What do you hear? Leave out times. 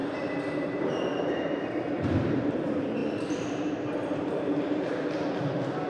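Ambience of a large indoor hall: indistinct voices over a steady low hum, with a few scattered knocks.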